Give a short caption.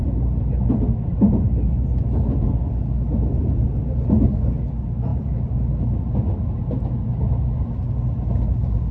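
Running noise of an N700A Shinkansen heard inside the passenger car: a steady low rumble from the bogies and rails.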